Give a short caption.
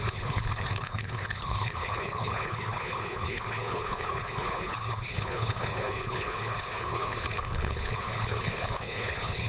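Stock race car's engine heard on board at racing speed, running hard and steady through the laps, with road and wind noise.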